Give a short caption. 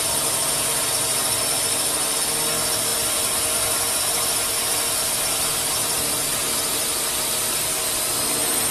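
Steady whine and hiss of a multirotor drone's motors and propellers, unchanging throughout, with no blast or impact heard.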